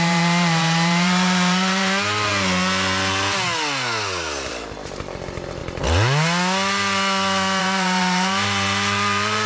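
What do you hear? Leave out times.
Chainsaw cutting through a fallen tree, running at high revs with its pitch sagging and recovering as the chain bites into the wood.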